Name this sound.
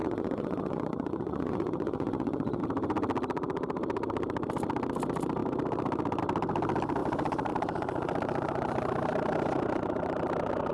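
helicopter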